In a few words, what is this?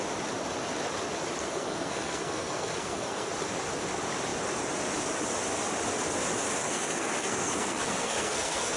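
water slide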